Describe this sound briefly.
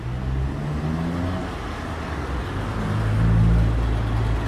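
Street traffic.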